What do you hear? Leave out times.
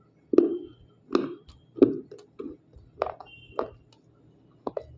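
Biting and chewing pieces of white unshaped slate.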